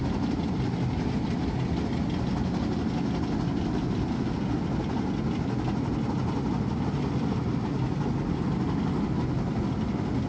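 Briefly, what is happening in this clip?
Claas Crop Tiger 40 tracked combine harvester running steadily while cutting and threshing rice: a continuous diesel engine and machinery drone.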